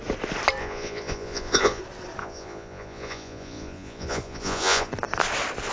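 Handling noise from a phone in a pocket or bag: rustling, clicks and knocks, louder for a moment past the middle. Under it runs the sound of a Seibu 2000 series train, with a faint tone slowly falling in pitch.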